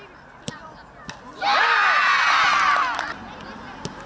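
A soccer ball kicked in a penalty shootout: one sharp thump a little under a second in, then a crowd of spectators shouting and cheering for about two seconds before it dies down.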